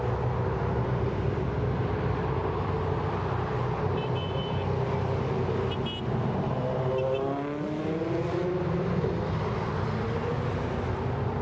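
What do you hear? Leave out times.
Motorcycle engines and motorway traffic passing below, a steady, loud mix of engine drone and tyre noise.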